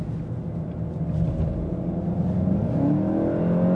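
VW Golf GTI Performance's 2-litre turbocharged four-cylinder engine heard from inside the cabin while driving, over steady road noise. About three seconds in the pitch dips briefly, then climbs steadily as the car accelerates.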